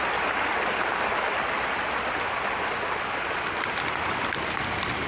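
Steady hiss of a running creek, joined from about four seconds in by the sharp crackles and pops of a wood fire.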